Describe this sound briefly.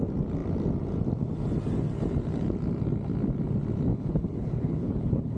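Motorcycle engine running at a steady cruising speed while riding, with wind rushing over the microphone.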